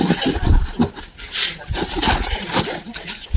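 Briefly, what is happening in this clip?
Hand pressure sprayer misting upholstery cleaning agent onto fabric sofa cushions: a faint, steady hiss.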